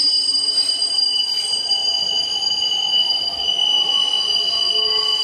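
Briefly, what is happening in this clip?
Steel wheels of a Hanshin Railway electric train squealing against the rails as it runs past, with several shrill overlapping tones over the rumble of the train.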